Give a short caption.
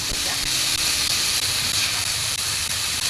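Potato, chicken liver-gizzard and petai sambal goreng sizzling steadily in a wok as its thickening sauce cooks down, stirred with a metal spatula.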